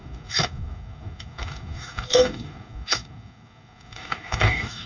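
A few sharp clicks, the loudest a little over two seconds in, and a short rasp near the end, as a handheld lighter is flicked to singe loose thread ends on a vinyl ID holder.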